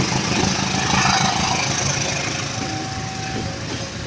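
Passenger train coaches rolling past on the rails at a level crossing: a steady rumble of wheels on track that grows fainter as the train draws away.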